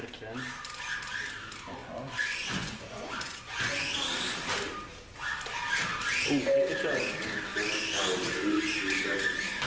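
Voices talking, with the high whine of Kyosho Mini-Z RC cars' small electric motors rising and falling again and again as the cars speed up and slow down.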